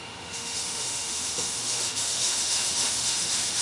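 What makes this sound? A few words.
rag rubbing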